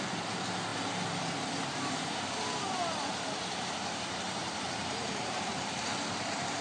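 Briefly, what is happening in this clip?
Monster truck engine running, its pitch shifting up and down, over a steady crowd din in a large indoor arena.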